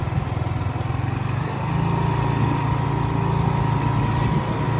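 Motor vehicle engine running steadily, a rapid low throb with a faint steady whine above it.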